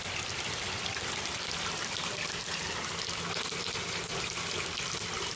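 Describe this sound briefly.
Small lawn sprinkler spraying water onto wet pavement: a steady hiss of spray and pattering, with scattered short clicks and splashes.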